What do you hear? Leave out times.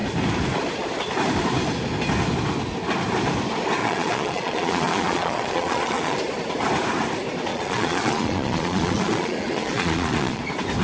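Freight cars of a passing CSX mixed freight train rolling by close at hand: a steady loud rumble of steel wheels on rail, with a continuous run of clacks as the trucks cross rail joints.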